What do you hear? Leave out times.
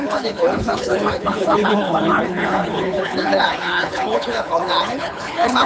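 A group of people talking over one another, with a woman's voice closest.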